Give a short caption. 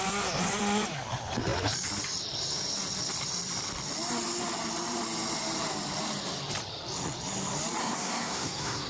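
Petrol string trimmer running and cutting grass along a concrete path edge, its engine pitch rising and falling as it is worked.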